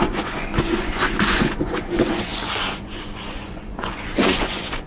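A Crye Precision JPC 2.0 plate carrier with a hard plastic plate inside, handled and turned over by hand: the fabric rustles and rubs in many short strokes, with one louder brush about four and a half seconds in.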